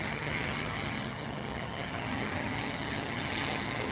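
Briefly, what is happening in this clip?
Case Agri King 1175 farm tractor's diesel engine running hard and steady under full load as it pulls the weight sled.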